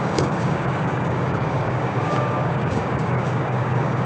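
Steady low outdoor background rumble with one sharp click about half a second in.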